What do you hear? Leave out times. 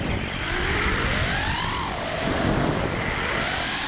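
Four ZMX Fusion 2205 2300kv brushless motors spinning HQProp 5040 three-blade props on a 5-inch FPV freestyle quadcopter, heard from the onboard camera: a buzzing whine that rises and falls in pitch as the throttle changes.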